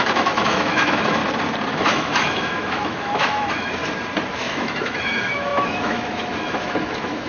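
Passenger coaches rolling past: a steady rumble of steel wheels on rail, with scattered sharp clicks and brief high-pitched wheel squeals.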